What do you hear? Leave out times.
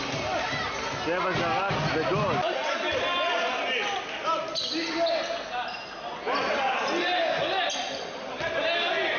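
Indoor handball play in a large hall: the ball bouncing on the court floor amid players' shouts and calls, all with hall reverberation.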